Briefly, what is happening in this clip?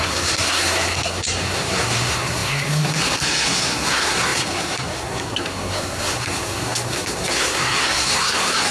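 Hand tools working on an engine's crankshaft pulley and its bolt: several short rasping runs, like a ratchet being worked, and a few sharp metallic clicks.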